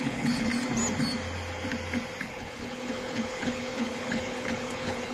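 FDM 3D printer at work: its stepper motors whir in short moves whose pitch changes every fraction of a second, over a steady hum, with a few faint ticks.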